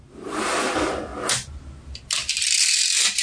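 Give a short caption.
Small neodymium magnetic balls clicking sharply as they snap onto each other and are pressed into panels by hand, the clicks coming singly and in quick runs.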